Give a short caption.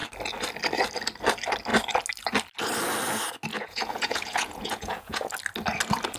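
Close-miked eating of black-bean-sauce (jjajang) ramyeon noodles and rice.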